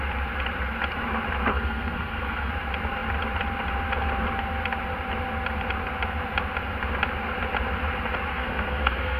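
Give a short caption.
Muffled engine and road noise inside a van's cab while driving: a steady low drone with faint humming tones that drift slowly in pitch, and scattered light clicks and rattles, a few of them sharper.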